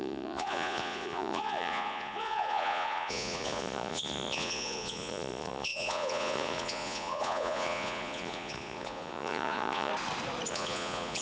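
Badminton doubles rally in an indoor hall: a series of sharp racket strikes on the shuttlecock and short high squeaks of court shoes on the floor, with players and spectators shouting over it.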